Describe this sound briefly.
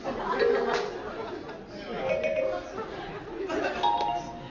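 Indistinct voices without clear words: a few short vocal sounds over background chatter.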